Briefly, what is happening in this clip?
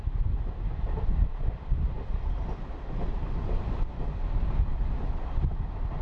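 DEMU (diesel multiple unit) passenger train running along the track, heard on board: a steady low rumble of wheels on rail, with a few clacks over rail joints.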